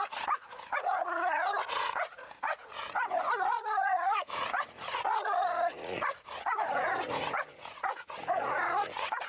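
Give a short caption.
Young Belgian Malinois barking hard over and over, almost without pause, while lunging on its leash: defensive barking from a dog that feels threatened and is reacting aggressively to drive the threat away.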